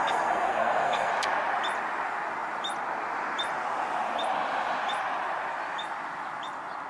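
California ground squirrel giving an alarm call: short, high, evenly spaced chirps, a little over one a second, like a low battery alarm. A steady rushing noise underlies it and is louder than the chirps.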